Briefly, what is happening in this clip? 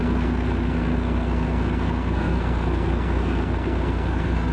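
1917 Holt 120 crawler tractor's big four-cylinder engine running steadily, a loud low even drone with no change in speed.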